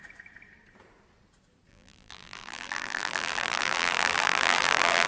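The last ringing notes of a Chinese drum ensemble's piece fade out, then after a short hush audience applause starts about two seconds in and swells until it is loud.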